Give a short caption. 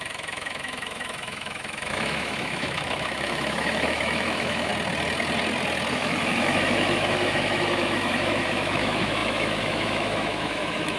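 Manitou backhoe loader's diesel engine running under work as the front bucket pushes and lifts brush, its sound swelling and easing with the load.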